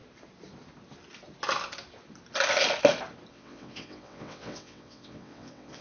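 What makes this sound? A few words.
voice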